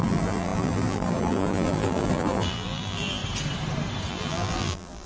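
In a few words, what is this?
vehicle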